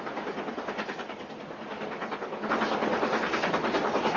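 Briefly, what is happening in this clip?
Steam locomotive working hard on an upgrade: rapid exhaust beats with steam hiss, hauling a passenger train.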